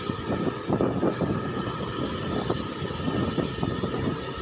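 Wind buffeting the microphone of a moving motorcycle, with the bike's engine and road noise rumbling underneath.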